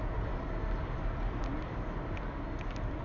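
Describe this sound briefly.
Steady low rumble of engine and road noise heard from inside a moving road vehicle, with a few faint ticks.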